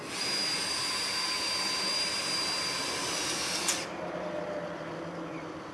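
Cordless drill-driver running at a steady high whine for about three and a half seconds as it fastens a wooden shingle element to the wall batten, then stopping sharply.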